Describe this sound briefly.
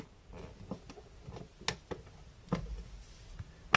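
Scattered sharp plastic clicks and taps from handling a Sony AS300 action camera's battery and its snap-on plastic battery cover.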